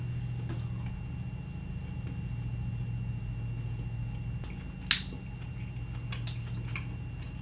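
A person chewing a piece of super sour gum with the mouth closed: a few faint mouth clicks and one sharper smack about four and a half seconds in, over a steady low hum.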